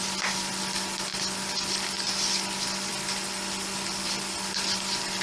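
Steady low mains hum, with a few faint scattered clicks and rustles of a wallet being handled.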